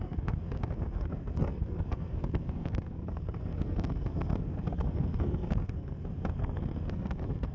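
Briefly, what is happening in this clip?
Harley-Davidson Sportster V-twin engine running as the motorcycle rides along, with heavy wind buffeting on a helmet-mounted microphone.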